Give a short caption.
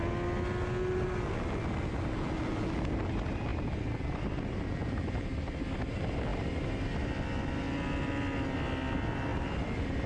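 Sportbike engine under hard track riding, heard from on board with heavy wind rush.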